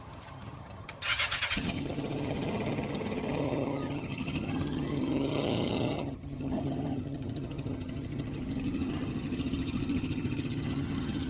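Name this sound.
motorcycle engine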